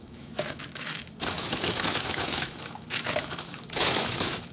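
Paper crinkling and rustling in several short, irregular bursts: a brown paper bag and parchment paper handled as sugar-coated doughnuts are taken out and set down.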